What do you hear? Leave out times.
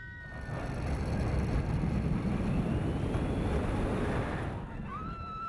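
Roller coaster onride sound.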